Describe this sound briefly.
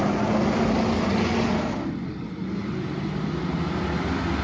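Engines of a pack of stock cars racing around a short oval track, running steadily under throttle.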